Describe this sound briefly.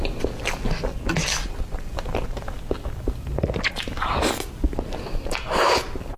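Close-up eating sounds of soft cream cake: many short wet lip and tongue clicks, with a few longer, wetter mouthfuls spread through.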